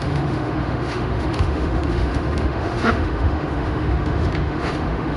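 Blue polyethylene courier mailer bags rustling and crinkling as a rolled stack is pressed flat by hand, with one sharper crackle nearly three seconds in.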